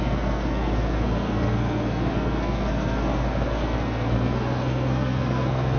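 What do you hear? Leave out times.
Heavy diesel engines working under load.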